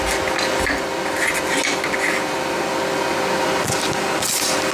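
Steady hum of a 3D printer's fans with light clicks and scrapes of a plastic print being handled on the printer's bed. About four seconds in, one steady tone in the hum stops suddenly with a click.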